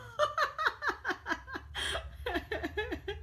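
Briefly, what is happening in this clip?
A person laughing hard.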